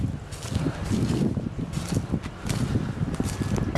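Footsteps crunching through dry leaf litter and brush, over an uneven rumble of wind on the microphone.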